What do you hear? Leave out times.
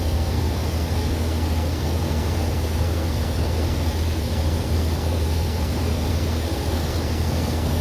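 Harvest machinery running steadily: a constant deep engine hum with an even rushing noise over it.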